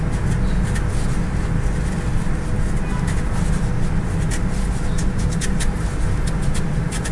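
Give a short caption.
A long kitchen knife shaves a daikon radish into one thin continuous sheet (katsuramuki peeling), making a run of faint crisp ticks and a fine scraping. A steady low hum runs underneath.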